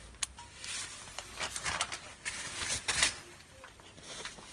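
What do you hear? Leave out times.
Handling noise close to the microphone: fabric rustling with a few sharp clicks and knocks.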